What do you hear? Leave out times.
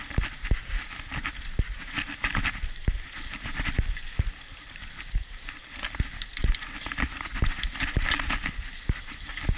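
Mountain bike riding over a rough dirt trail: a constant irregular run of knocks and rattles from the bike over roots and bumps.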